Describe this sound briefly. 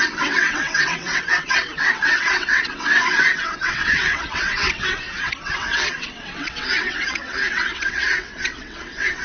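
A large mixed flock of aviary fowl, many of them guinea fowl, calling all at once: a dense, unbroken chorus of short overlapping calls.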